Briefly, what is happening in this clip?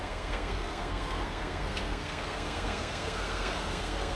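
Semi-truck's diesel engine running with a steady low rumble.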